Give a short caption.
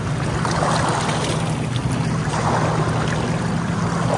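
Lake water splashing and sloshing in uneven swells as a flat stone slab is rinsed by hand in the shallows, over a steady low hum.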